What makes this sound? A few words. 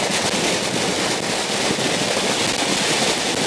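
firecrackers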